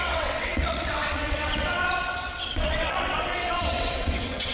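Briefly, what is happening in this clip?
Sounds of a basketball game in a large gym hall: a basketball bouncing on the wooden floor, mixed with players' and onlookers' voices that echo around the hall.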